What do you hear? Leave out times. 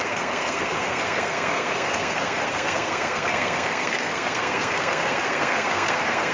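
Steady rain falling on a garden of leafy plants and planter boxes: an even, unbroken hiss.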